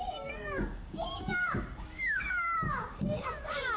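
Toddlers' high-pitched voices calling out and babbling as they play, with a long, falling cry about two and a half seconds in.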